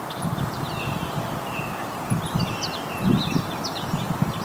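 Several birds chirping and calling together, faint, with short notes, some dropping in pitch. A few soft low thumps come in between, the loudest a little past three seconds in.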